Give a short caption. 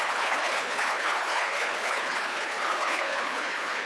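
A large audience applauding steadily in a hall.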